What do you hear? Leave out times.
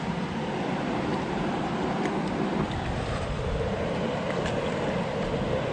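Steady rush of water pouring over a concrete spillway and running past, with wind buffeting the microphone.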